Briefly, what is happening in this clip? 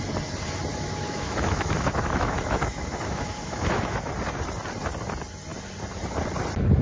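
Boat engines running with wind buffeting the microphone and water rushing past the hull, a steady low hum under rushing noise.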